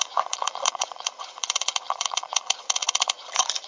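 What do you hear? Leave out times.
Kitchen knife slicing and coring green apples, in the hand and on a cutting board: crisp cuts through the fruit and clicks of the blade against the board, coming in irregular runs with short pauses.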